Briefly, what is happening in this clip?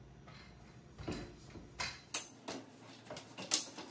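Cabinet installation work.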